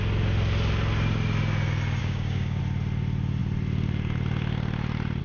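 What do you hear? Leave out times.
Motorcycle engine running steadily as the bike rides along the road and passes by.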